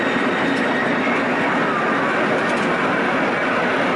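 San Francisco cable car running along its street rails: a steady loud rumble of wheels on track, heard from the open side step.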